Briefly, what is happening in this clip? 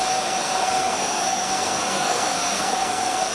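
CNC machine cutting a part under flood coolant: a steady hiss of coolant spray and machining with a constant mid-pitched whine from the spindle and cut.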